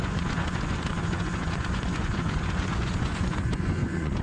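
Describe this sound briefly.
Yamaha 20 hp two-stroke outboard motor running at speed with water rushing past and wind on the microphone.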